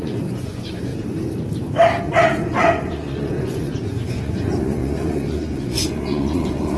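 Rottweiler puppy barking: three quick barks about two seconds in, then one more near the end.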